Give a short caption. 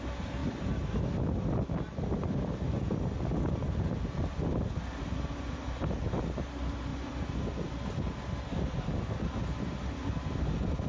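Cat AP355F tracked asphalt paver working, its diesel engine running with a steady hum while a tipper truck feeds asphalt into its hopper. Uneven noisy surges come and go over the hum.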